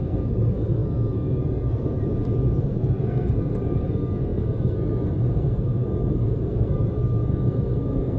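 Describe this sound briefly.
The Embraer E190's twin GE CF34-10E turbofans heard from inside the rear cabin while the jet taxis.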